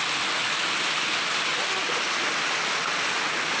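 Fast, shallow river running over rocks in white-water rapids: a steady rush of water.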